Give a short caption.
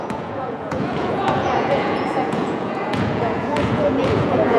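A basketball bouncing on a hardwood gym floor.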